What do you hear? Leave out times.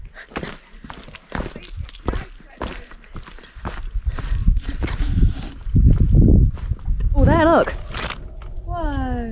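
Footsteps clacking and scuffing on loose rocks and boulders, with wind rumbling on the microphone.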